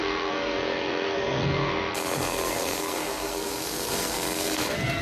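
Corded electric pet clippers running with a steady buzz while shaving a cat's fur. The buzz changes about four and a half seconds in, and a few clicks follow.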